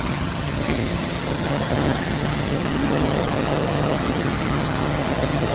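Ocean surf washing in steadily, mixed with wind buffeting the microphone.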